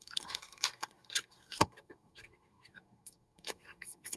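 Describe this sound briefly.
Trading cards and clear plastic card holders being handled and set down on a desk: a string of light clicks, taps and rustles.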